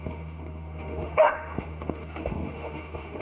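A dog barking twice, two short barks about two seconds apart, over a steady low hum.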